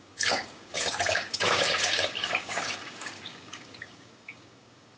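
Chicken stock poured from a stainless steel pot into a towel-lined strainer over a steel bowl: a sharp knock about half a second in, then splashing and trickling, loudest in the first three seconds and fading after.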